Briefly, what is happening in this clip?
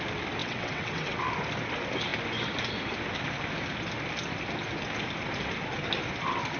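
Steady hiss of light rain falling on open lake water.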